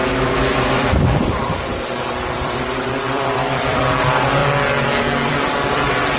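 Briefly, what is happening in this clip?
Electric lift motors and propellers of a VTOL quadplane drone humming steadily with several steady tones.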